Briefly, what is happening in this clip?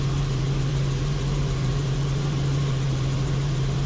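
Helicopter in flight: a loud, steady drone of engine and rotors with a constant low hum, unchanging throughout.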